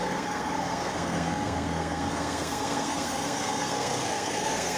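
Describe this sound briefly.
Wheat thresher running steadily while wheat sheaves are fed into it, a constant loud mechanical drone with a steady hum.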